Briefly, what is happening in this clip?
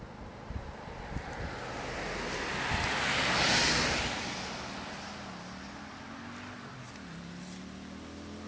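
Road traffic passing at speed.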